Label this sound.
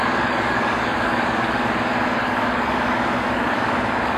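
machinery hum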